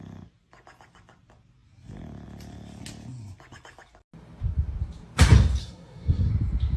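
A sleeping bulldog snoring, with one snore at the start and a longer one about two seconds in. Then come a sharp knock and a loud, low rumbling noise, the loudest sound here.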